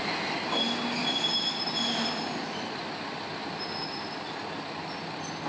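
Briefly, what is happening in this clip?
Kanto Railway KiHa 310 diesel railcars pulling into the platform, their running noise growing louder as they draw close and pass.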